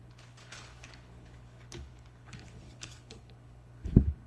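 Scattered light clicks and taps from handling, with a louder thump of a handheld microphone being handled about four seconds in, over a low steady hum from the sound system.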